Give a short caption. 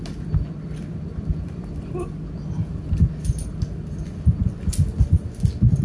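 Cats playing with a small toy on a tile floor: scattered taps, clicks and light jingling.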